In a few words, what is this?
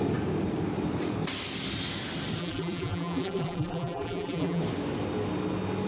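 compressed air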